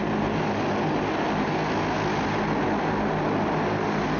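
Bombardier Dash 8-102's twin turboprop engines running as it taxis: a loud, steady propeller drone with a low hum underneath.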